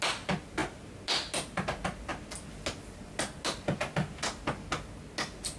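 Hands patting and tapping on a person's body: a string of sharp, irregular taps, roughly three or four a second.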